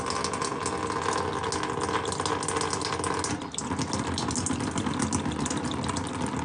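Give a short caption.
Liquid draining from the bottom drain screw of a fuel water separator bowl and pouring into a plastic bucket.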